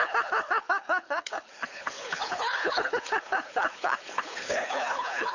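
A person laughing hard in a rapid run of ha's, cut off abruptly near the end.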